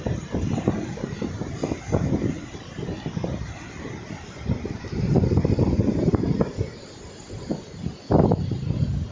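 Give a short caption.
Wind buffeting a phone's microphone in irregular gusts, with a faint steady wash of surf beneath.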